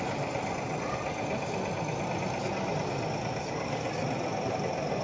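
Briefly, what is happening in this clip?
A steady, engine-like running noise with a faint high hiss, even throughout with no beats or breaks.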